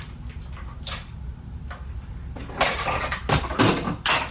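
Plastic toy shotgun and its toy shells being picked up and handled. Scattered light clicks give way to rustling and clattering, with two sharp knocks near the end, the first of them the loudest.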